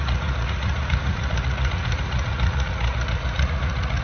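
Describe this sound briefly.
Massey Ferguson 185 tractor's four-cylinder Perkins diesel running steadily under load as it pulls a trailer of rice sacks through mud up a bank, with its mismatched front-drive axle giving little help.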